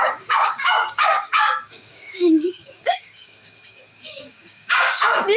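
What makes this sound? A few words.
dog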